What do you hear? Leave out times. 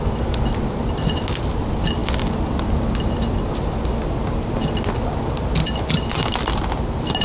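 House sparrows pecking and cracking seed in a plastic seed saucer: scattered sharp clicks and small crunches at irregular intervals, over a steady background hiss.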